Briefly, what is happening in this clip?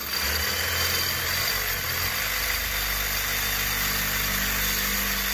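DeWalt portable band saw running steadily as its blade cuts through a rusted black iron pipe fitting: a constant motor whine with a rasping haze of the blade on the metal.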